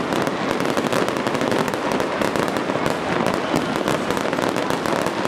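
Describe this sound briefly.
Fireworks going off in a dense, unbroken barrage of crackling pops and bangs from spark fountains and bursting aerial shells.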